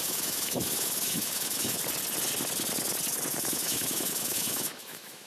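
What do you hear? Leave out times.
80-grit sandpaper on a hand sanding block, rubbed back and forth over cured body filler on a truck cab's steel panel.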